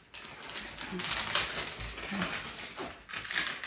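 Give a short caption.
Pastel being worked on paper: quick, dry scratching and rubbing strokes, irregular and uneven.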